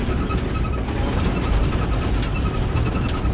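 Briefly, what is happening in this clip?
Hitachi HBU-20 diesel-electric locomotive running along the track, heard from its cab: a steady rumble of wheels on rail.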